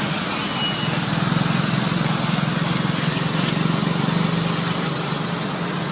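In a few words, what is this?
engine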